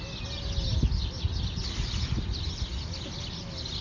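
Small birds chirping continuously, with a few short gliding calls, over irregular low rustling and bumps that are loudest about a second in.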